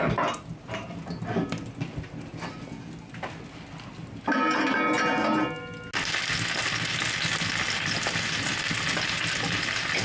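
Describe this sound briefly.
Metal knocks and clinks from tending the hearth fire.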